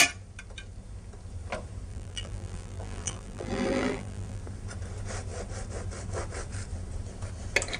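Knife sawing back and forth through a pressed, toasted panini, the crisp crust rasping under the blade, with a few sharp taps of the knife on the plate.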